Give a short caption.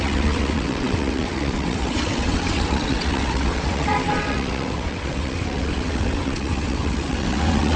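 Busy city road traffic in slow congestion: engines running and tyres hissing on wet asphalt.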